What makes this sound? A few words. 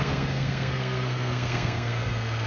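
motorcycle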